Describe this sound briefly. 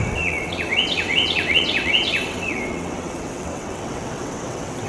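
Woodland ambience: songbirds calling in short repeated phrases of quick notes.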